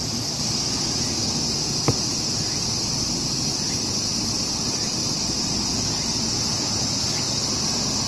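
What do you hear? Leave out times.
A steady, high insect chorus drones without a break.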